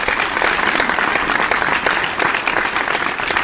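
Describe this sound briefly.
Crowd applause.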